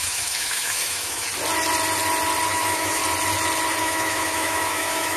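Steady electrical whine from a kitchen appliance, several pitches sounding at once; its lower tones are missing at first and come back about a second in.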